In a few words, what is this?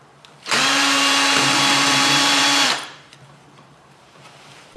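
power drill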